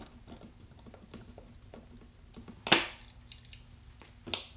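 Small metal clicks and clinks of a screwdriver working the trigger and lever screws on a steel BB-gun frame and the frame being handled on a wooden workbench. A louder sharp knock about three seconds in, like a tool set down on the bench, and a smaller one near the end.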